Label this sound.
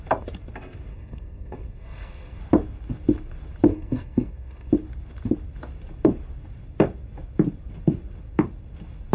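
footsteps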